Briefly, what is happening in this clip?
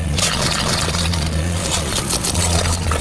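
Car tyre rolling slowly over hard plastic objects on concrete, cracking and snapping them.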